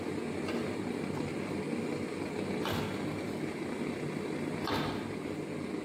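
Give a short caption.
Eel being cut into pieces with a curved blade on a wooden board, giving a handful of sharp knocks.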